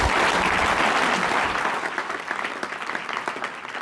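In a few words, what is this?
applause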